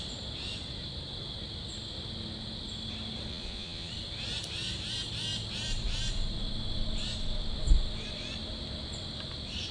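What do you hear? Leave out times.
A steady high-pitched chorus of crickets.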